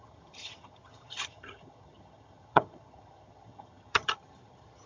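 Hands handling small objects on a tabletop: magnets and a plastic-framed magnetic viewing film being picked up and set down. A few sharp clicks, one at the start, one near the middle and two close together near the end, with soft rubbing between them.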